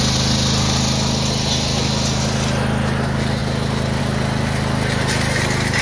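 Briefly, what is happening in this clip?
Craftsman lawn tractor engine running steadily under way.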